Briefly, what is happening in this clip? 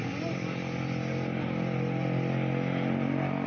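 Motorcycle engines passing on a road.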